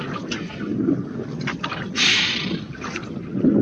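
Water lapping and splashing against a small boat's hull, with wind on the microphone and a few light knocks. A short burst of hiss comes about two seconds in.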